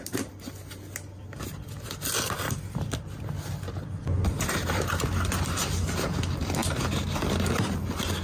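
Cardboard mailing box being handled and torn open: sparse clicks at first, then busier scraping, tearing and rustling of cardboard and tape from about halfway, with one sharp click a little later.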